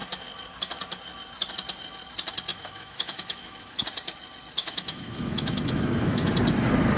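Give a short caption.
Homemade train-ride motion platform: an electric motor turning a pulley and cam under a spring-mounted plywood board, with a steady high whine and rapid, regular clicking and clacking from the mechanism.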